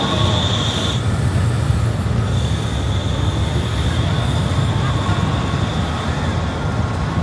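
Tram wheels squealing on the rails: a steady high squeal that breaks off about a second in and returns, weaker, a second later, over a low rumble of city traffic.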